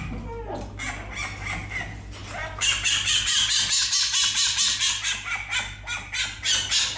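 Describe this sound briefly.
Fennec fox chattering.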